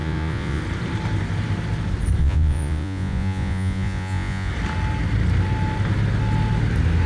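A vehicle engine running with a reversing alarm giving short, evenly spaced beeps, and a brief louder low rumble about two seconds in.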